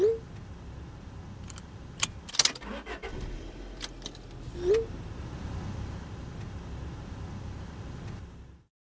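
A car's low steady engine and road rumble, with a few sharp clicks and two short rising phone message-alert chirps, one near the start and one about four and a half seconds in. The sound cuts off suddenly near the end.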